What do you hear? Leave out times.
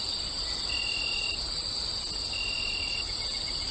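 Crickets chirping in a steady high trill, over a low steady rumble.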